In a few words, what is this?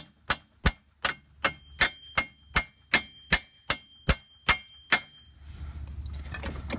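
drive axle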